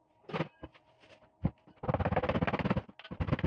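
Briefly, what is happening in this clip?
Cheese balls and risoles being handled and packed into plastic bags: scattered light clicks.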